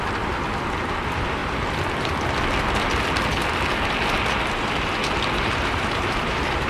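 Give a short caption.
Steady sound of rainfall: an even hiss with scattered small drop ticks.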